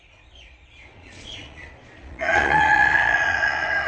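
A rooster crowing once, a long call that starts about two and a half seconds in and is the loudest sound. Faint small-bird chirps come before it.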